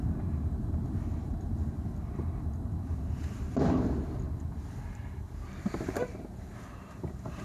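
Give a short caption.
Steady low rumble of a car driving, heard from inside the cabin.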